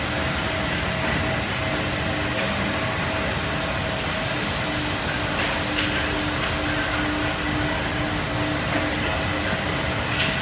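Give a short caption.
Steady hum of running woodworking machinery in a large hall: a CNC nesting router's spindle and its dust extraction, with a few faint clicks and knocks scattered through it.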